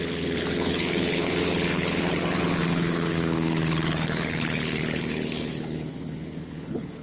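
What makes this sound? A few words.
light aircraft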